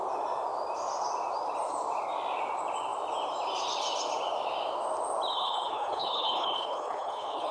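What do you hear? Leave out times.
Songbirds chirping and singing over a steady background hiss.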